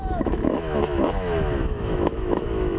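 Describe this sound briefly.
Dirt bike engine heard from the rider's helmet, revving up and down continuously while it climbs a rocky hill trail.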